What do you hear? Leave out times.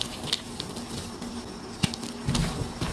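Hands squeezing and crumbling dyed gym chalk powder and chunks: soft powdery crunching with many scattered sharp crackles.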